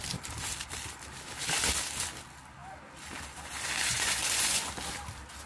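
Plastic bubble-wrap mailer crinkling and rustling as it is pulled open by hand and a box is slid out, with a sharper crackle about two seconds in.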